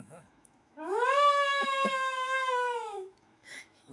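A long, high wailing call about a second in, rising at the start and then sinking slowly, lasting a little over two seconds.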